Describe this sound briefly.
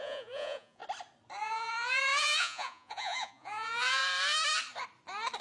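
Parrot mimicking a baby's crying: a run of wailing cries, several rising in pitch.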